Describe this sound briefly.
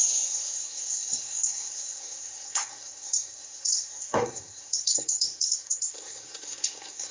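Pitha batter of ground rice and flour hitting hot refined oil in an aluminium kadai.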